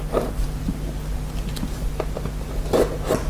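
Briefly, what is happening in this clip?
Small cutting tool working at the seal of a cardboard Blu-ray collector's box.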